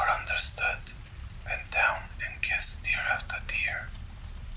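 Whispered speech in two phrases, over a steady low background rumble of fire-crackling ambience.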